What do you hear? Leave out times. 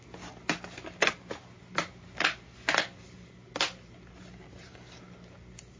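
HP Pavilion laptop's plastic top case being pressed down by hand and snapped back onto its base, a string of sharp plastic clicks and snaps.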